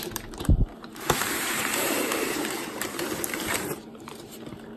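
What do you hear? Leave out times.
Cardboard and plastic packaging handled and opened by hand: scattered taps and rustles.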